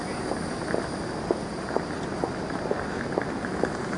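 High heels clicking on cobblestone paving at a walking pace, about two steps a second, over the steady rolling rumble of a suitcase's wheels on the stones.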